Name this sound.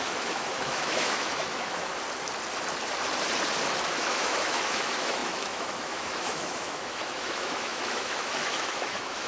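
wind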